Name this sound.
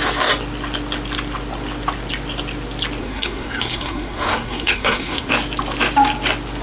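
eating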